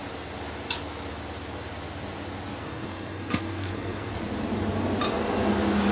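Light clicks and knocks as a handheld gas torch on a yellow fuel cylinder is handled, then a click about five seconds in and the torch flame hissing, growing louder toward the end. A steady low hum runs underneath.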